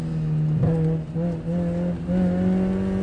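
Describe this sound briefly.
Mazda 6 petrol engine and exhaust pulling under acceleration.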